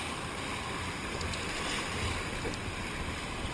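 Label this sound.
river water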